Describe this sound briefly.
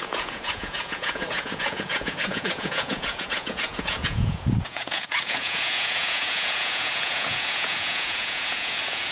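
A rapid run of scraping, rasping strokes.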